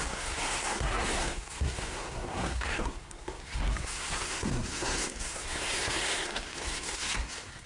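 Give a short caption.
Foil-lined bubble insulation liner crinkling and rustling as it is pulled out of a cardboard shipping box and handled, with a few sharp knocks of packaging.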